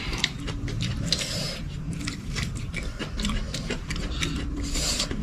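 Eating sounds at close range: chewing, with many irregular small clicks and crackles of food being bitten and handled.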